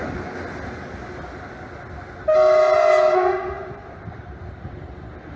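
Electric locomotive moving away, its rolling rumble fading. About two seconds in comes one loud horn blast of about a second, a chord of several notes held steady, which then cuts off.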